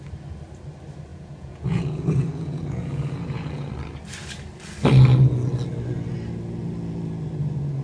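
Domestic tabby cat growling low: one long growl about one and a half seconds in and a second, louder one starting about four and a half seconds in and lasting about three seconds.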